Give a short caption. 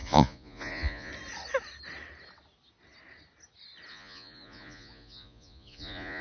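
Pigs grunting.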